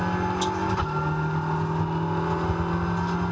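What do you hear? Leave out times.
Renault Clio Cup race car's 1.3-litre turbo four-cylinder heard from inside the cockpit.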